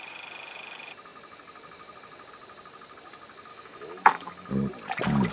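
Insects chirring steadily in the background, with several high steady trills; the sound changes abruptly about a second in. Near the end comes a sharp click, followed by a person's wordless voice.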